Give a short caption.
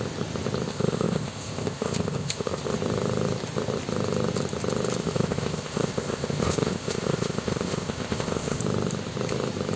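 Nursing mother cat purring steadily and continuously as her newborn kittens suckle.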